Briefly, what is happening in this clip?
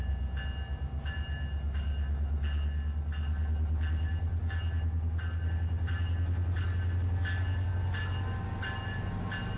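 Metrolink MP36 diesel-electric locomotive pulling out of the station.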